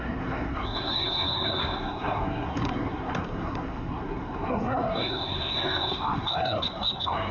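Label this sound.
whistle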